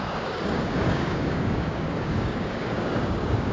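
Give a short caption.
Ocean surf breaking and washing over a lava rock shoreline in a continuous rush that swells and eases, with wind buffeting the microphone.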